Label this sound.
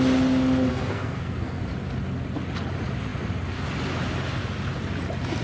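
ship whistle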